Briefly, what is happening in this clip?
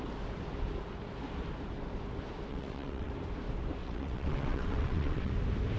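Gothenburg route 285 river ferry under way: a steady low rumble of engine and water.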